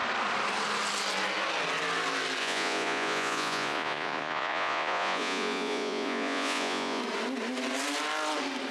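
Race car engines at speed: a dense roar, then from about halfway a single engine note that rises and falls in pitch.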